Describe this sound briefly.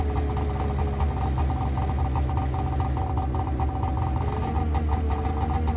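1992 Arctic Cat Lynx 300 snowmobile's two-stroke engine idling steadily.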